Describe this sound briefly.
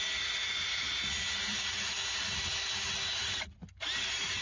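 Cordless drill spinning a long thin bit in the steering shaft's bolt hole to clean its threads.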